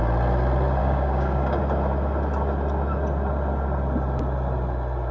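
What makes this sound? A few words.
loader engine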